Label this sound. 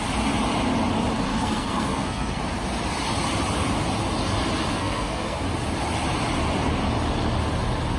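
traffic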